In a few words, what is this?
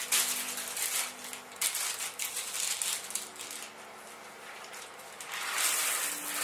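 paper and beans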